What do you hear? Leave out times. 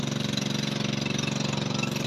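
Small motorboat's engine running steadily under way, heard from on board, with a fast even chug.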